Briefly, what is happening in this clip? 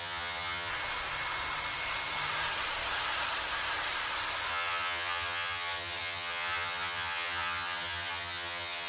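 NLG Eco15 wet/dry vacuum cleaner running steadily with a thin high whine, its hose sucking up coarse sawdust from a workbench.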